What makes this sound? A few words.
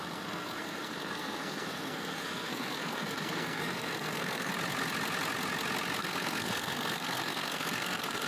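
diesel engine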